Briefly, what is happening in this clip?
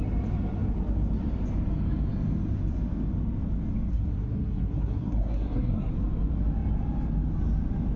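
Metro train running.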